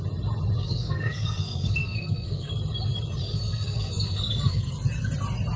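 Steady low hum with an African grey parrot's faint, scattered high chirps as it plays in its cage, and one sharp click about a fifth of half a second in.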